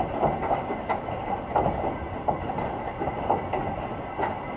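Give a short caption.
Small steam tank locomotive running along the line, heard from its footplate: a steady rumble with frequent short knocks and clanks from the wheels and running gear.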